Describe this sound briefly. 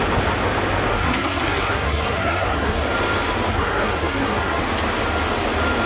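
Shantui crawler bulldozer's diesel engine running steadily under load as it pushes soil, with a strong low drone and the clatter of its steel tracks.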